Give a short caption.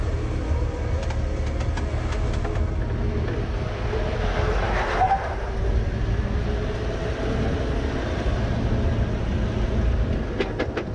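Off-road vehicle's engine running under load as it crawls up wet slickrock, its pitch rising and falling with the throttle.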